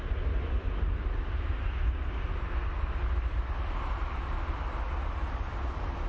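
Boeing 737-800 jet airliner with its CFM56 engines running at high power on the departure runway, a steady, loud, deep rumble.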